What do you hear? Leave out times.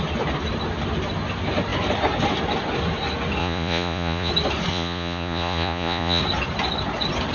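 Cabin noise of an intercity bus on the move: steady engine rumble and road noise, with a constant light rattling of the interior.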